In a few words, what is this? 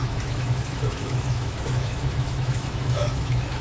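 burp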